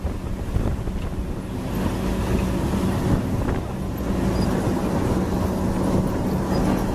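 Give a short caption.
Diesel engines of heavy Volvo FH logging trucks across three cuts.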